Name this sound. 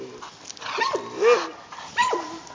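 dog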